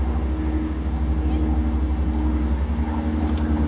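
A steady low machine hum, holding the same pitch throughout.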